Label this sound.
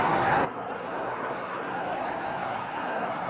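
road traffic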